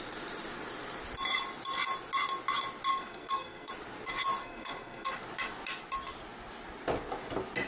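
Steel spoon tapping and scraping a tempering of mustard seeds, cumin and green chilli out of a non-stick pan into a glass bowl: a quick run of about twenty sharp clinks with a ringing note, three or four a second, starting about one and a half seconds in, then two duller knocks near the end.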